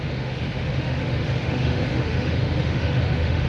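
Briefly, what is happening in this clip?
An engine running steadily, a low hum with a hiss on top that grows gradually louder.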